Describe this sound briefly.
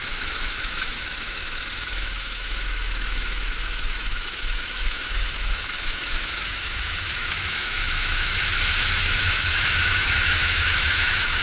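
Go-kart engine running at racing speed, heard from the driver's seat, with the low rumble of wind and vibration on the microphone.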